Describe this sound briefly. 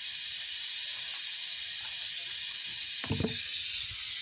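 Steady hiss of compressed air flowing through a pneumatic vacuum brake bleeder, drawing brake fluid and air out of the caliper's bleed nipple into the catch bottle.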